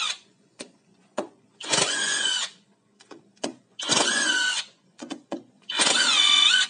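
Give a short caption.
Handheld power driver undoing the bolts of a motorcycle engine's magneto cover in five short trigger bursts, each a whine that rises and falls in pitch. Small metallic clicks come between the bursts.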